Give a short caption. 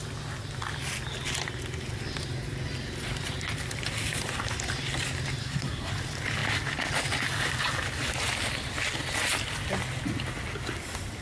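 Macaques moving over dry leaf litter: scattered crackling rustles.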